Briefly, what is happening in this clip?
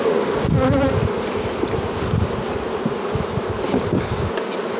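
Honey bees buzzing steadily around hives opened to pull honey supers, with a few low bumps of hive equipment being handled.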